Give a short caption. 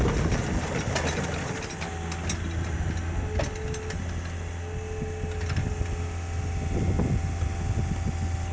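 Nissan/Hanix 450 mini excavator's diesel engine running steadily while its hydraulics are worked, with a whine that comes and goes and shifts pitch as the boom, arm and swing move. Several sharp clanks from the arm, bucket and tracks are scattered through it.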